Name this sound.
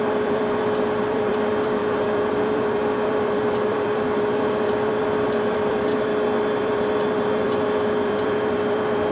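radiation counter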